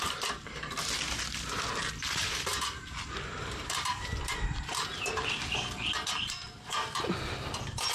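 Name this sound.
clinking objects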